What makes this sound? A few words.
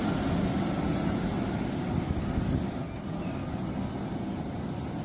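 truck engine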